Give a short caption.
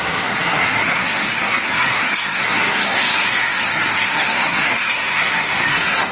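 Steady industrial din with scattered light metallic clicks and clanks as a sheet-steel cable tray is cut with tin snips and bent by hand.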